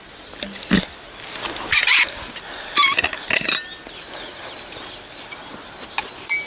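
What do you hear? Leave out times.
Coffee poured from a steel thermos into a glass mug.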